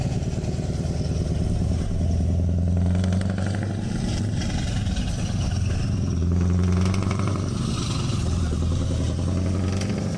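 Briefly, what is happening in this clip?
Scania R580's V8 diesel engine heard through an open, unsilenced side exhaust pipe, running loud at motorway speed.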